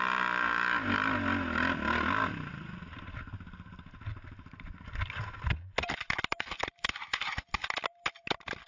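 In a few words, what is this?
dirt bike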